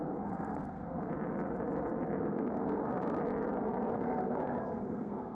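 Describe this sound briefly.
Jet noise from a flypast by an F-15J fighter's twin Pratt & Whitney F100 turbofans.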